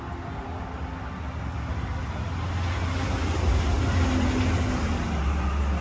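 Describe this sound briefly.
A road vehicle passing by.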